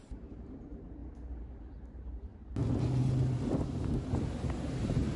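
A vehicle driving by on the street, with wind noise on the microphone; the sound jumps much louder about two seconds in and carries a steady low engine hum.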